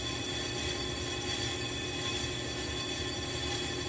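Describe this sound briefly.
Brake lathe turning a brake rotor disc while its cutting bit refaces the surface: a steady ringing whine made of many held tones.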